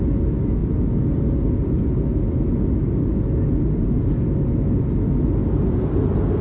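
Steady, loud cabin noise of an Airbus A321neo in flight, heard from a window seat over the wing: engine and airflow noise.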